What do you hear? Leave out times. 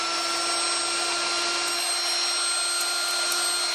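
Old Thor electric drill switched on.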